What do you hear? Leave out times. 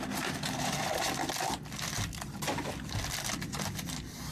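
Foil-wrapped trading card packs handled, fanned and stacked by hand: a busy run of crinkles and sharp clicks and taps as the packs knock against each other.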